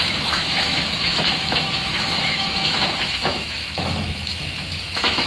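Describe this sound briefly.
Steady hiss of steam from a Polish Ol49 steam locomotive standing in steam, with scattered knocks and scrapes of coal being shovelled by hand into a coal tub.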